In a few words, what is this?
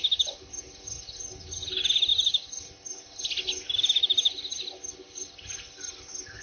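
bird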